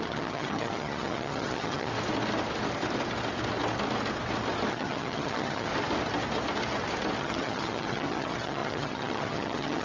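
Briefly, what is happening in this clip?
Steady rain falling, an even hiss of many drops with scattered louder patters.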